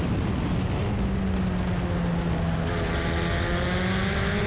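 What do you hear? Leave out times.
Race car engine running at speed on track, heard from outside the car with a heavy rush of wind and road noise.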